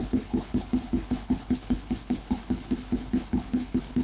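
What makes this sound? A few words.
colour pencil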